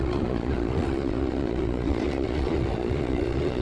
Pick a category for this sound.
Sound effects > Vehicles